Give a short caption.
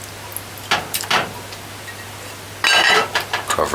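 Clinks and knocks of an aluminium pot, its lid and a china plate being handled on a gas stove: several separate knocks.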